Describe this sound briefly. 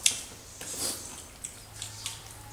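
Spoons and forks clinking and tapping against ceramic plates and small bowls during a meal: scattered light clicks, a few of them ringing briefly.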